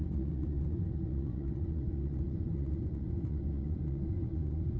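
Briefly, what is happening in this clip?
A Boeing 777-300ER's two GE90-115B turbofans at takeoff thrust, heard from inside the cabin behind the wing: a loud, steady roar through the takeoff roll and liftoff.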